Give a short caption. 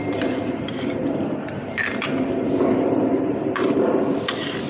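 Stainless steel fork and spoon clinking and scraping against a ceramic plate of rice and duck.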